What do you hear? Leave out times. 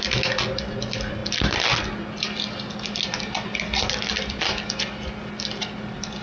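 Packaging of a new lip crayon being opened and handled: irregular small clicks and crackles.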